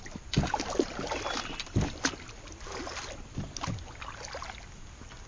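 Irregular knocks and taps on a canoe hull while a hooked pike is played from the canoe, the sharpest about half a second and two seconds in.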